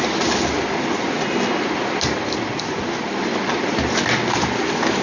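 Cardboard product box being handled and opened by hand: a sharp click or tap about two seconds in and a few more near the end, over a steady background hum.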